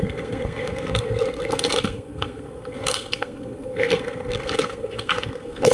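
Wooden toy train trucks rolling along wooden track, with scattered clicks and rattles of wheels and couplings, and one sharp click near the end.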